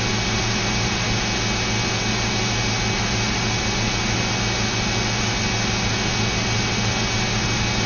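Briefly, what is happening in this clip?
Steady, unchanging hum and hiss with several fixed tones, with no breaks or events.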